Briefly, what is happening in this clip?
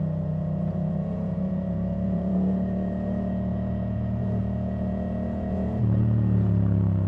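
2017 Yamaha MT-07's parallel-twin engine running through an Akrapovic titanium exhaust with the dB killer removed, riding along.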